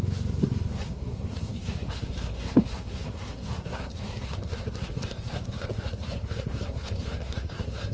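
Diesel glugging as it is poured from a tipped plastic jerry can into a smaller plastic bottle, a steady, rapid low gurgle, with one sharp click about three seconds in.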